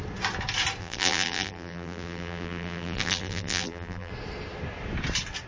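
Tow truck engine running steadily under repeated bursts of metallic clinking and rattling from tow chains and hooks being handled while the box truck is secured for towing.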